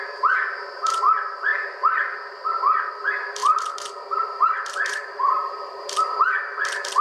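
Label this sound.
bird call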